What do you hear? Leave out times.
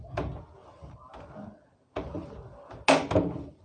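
Handheld eraser wiping a whiteboard in short, uneven strokes.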